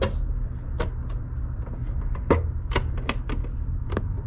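Plastic clicks from a portable CD boombox as its CD lid is pushed shut and its top is pressed: a string of sharp, irregular clicks.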